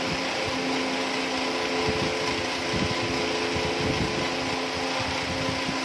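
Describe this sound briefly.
Electric pedestal fan running with a steady whir and hum, while paper kites and their paper wrapping are handled, giving scattered soft bumps and rustles.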